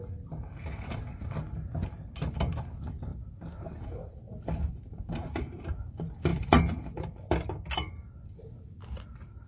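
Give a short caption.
L-shaped socket lug wrench clinking and clanking against the lug nuts and chrome wire wheel as the nuts are snugged down by hand. Irregular sharp metal clanks.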